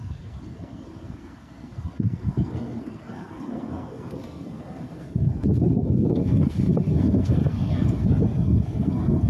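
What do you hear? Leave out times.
A car driving up the street.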